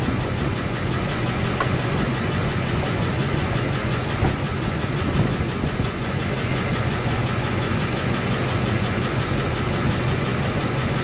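Steady low mechanical hum, even and unbroken, with a faint click about one and a half seconds in.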